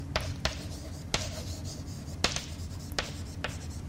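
Chalk writing on a blackboard: faint taps and scrapes of the chalk, about six short clicks spread over a few seconds.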